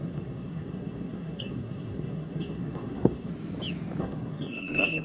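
Week-old peachick peeping faintly: a few short, high chirps, then a longer and louder peep about four and a half seconds in. A single sharp click, the loudest moment, comes about three seconds in.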